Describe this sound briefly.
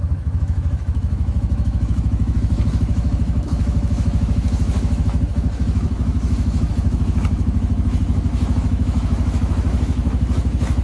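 CF Moto Terralander 500 ATV engine idling steadily after a cold start.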